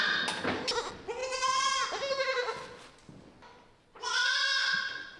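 Goat kids bleating: the tail of one long call, then two more long, wavering bleats about a second and a half and about three and a half seconds in.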